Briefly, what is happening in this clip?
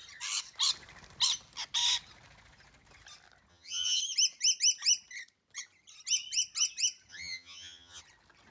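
A feeding flock of rainbow and scaly-breasted lorikeets chattering and screeching without pause.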